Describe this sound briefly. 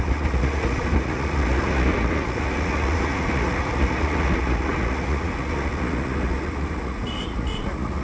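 Steady, loud riding noise from a motorcycle on the move: its engine running, mixed with wind rushing over the microphone.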